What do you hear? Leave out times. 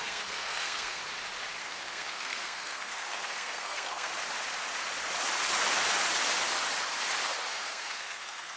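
Sea surf washing against a rocky shore.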